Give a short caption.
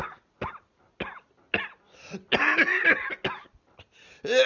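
A man with COVID-19 coughing in fits.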